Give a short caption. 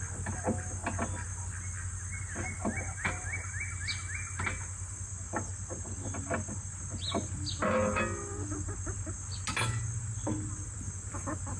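Scattered metallic clicks and knocks of the backhoe's hydraulic hoses being coupled to the RK25 tractor's quick-connect ports.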